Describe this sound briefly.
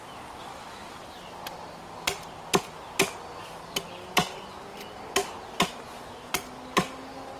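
Small axe chopping a green stick against a log.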